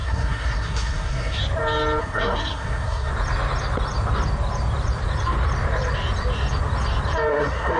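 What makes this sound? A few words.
vehicle horn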